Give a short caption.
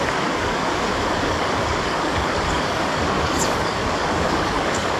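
Shallow creek water running steadily over rocks, a constant rush.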